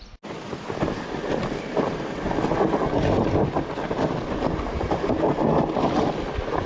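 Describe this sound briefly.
Mountain bike riding down a rough dirt forest trail, heard from on the bike: tyres crunching over dirt and stones, the bike rattling, and wind on the microphone.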